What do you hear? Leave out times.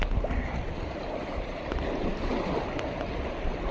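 Kayak paddle strokes on moving river water: the blades dipping and splashing over a steady rush of current, with sharp splash and drip clicks.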